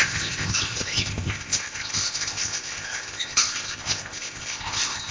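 A bicycle being ridden, rattling with many small irregular clicks over a low rumble of wind on the microphone.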